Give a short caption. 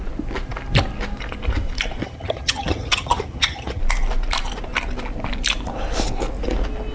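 Close-miked mouth sounds of a person biting and chewing food.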